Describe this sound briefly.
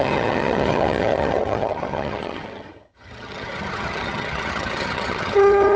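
48 class Alco diesel locomotives hauling a freight train.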